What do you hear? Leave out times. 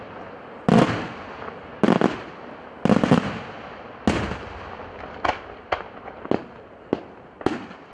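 Daytime fireworks display.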